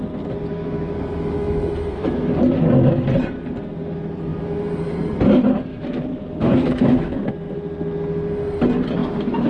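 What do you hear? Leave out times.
Takeuchi excavator's diesel engine running steadily under hydraulic work, its bucket knocking and scraping against a concrete catch basin box as it pushes the box over.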